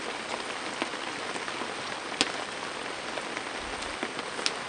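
Rain falling steadily: an even hiss of rain with scattered louder single drops, the sharpest about halfway through.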